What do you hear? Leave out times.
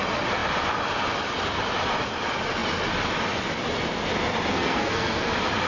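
Double-deck passenger train passing at speed: a steady rolling rumble with a held humming tone and overtones on top.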